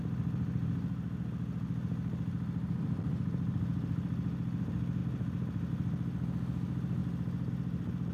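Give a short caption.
Cruiser motorcycle's engine running at a steady cruising speed, a low even drone with no change in revs.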